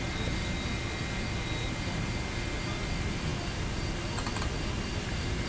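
Steady room noise, a low hum and hiss with a faint high whine, and a couple of faint clicks a little over three and a half seconds in from a computer mouse being clicked.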